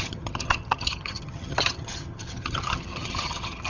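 A small plastic bag crinkling as it is handled, with irregular light clicks as costume jewelry is picked through in a plastic compartment box.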